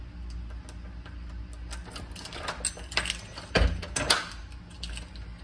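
Elevator car in motion: a steady low hum, with scattered clicks and light rattles and a heavier knock about three and a half seconds in.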